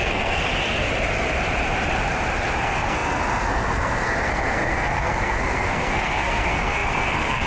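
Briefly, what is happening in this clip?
Added soundtrack.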